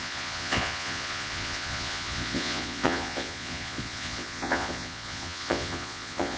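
Spiced masala paste sizzling steadily in hot oil in a frying pan, cooked through with the oil separated, while a wooden spatula stirs fried potato cubes into it, knocking and scraping against the pan a few times.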